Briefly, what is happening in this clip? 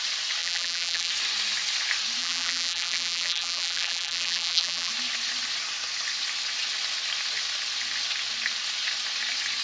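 Cabbage, capsicum and carrot sizzling in hot oil in a kadai while being stir-fried, the flat spatula scraping and clicking against the pan now and then.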